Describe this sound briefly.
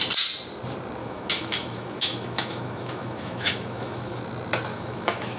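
Metallic clicks and clinks of Glock 19 Gen4 pistol parts being handled during reassembly.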